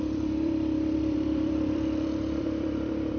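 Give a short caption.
ATV engine running with a steady, even drone while the quad is ridden along at a constant speed.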